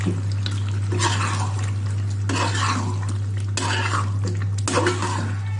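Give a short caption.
Metal spatula scraping and knocking against a black kadai as chicken pieces are stirred together with curd in ghee.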